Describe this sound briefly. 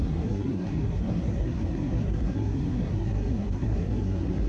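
Steady cabin noise inside an Airbus A320 airliner in descent: the even rush of airflow and jet engine hum, heavy in the low end.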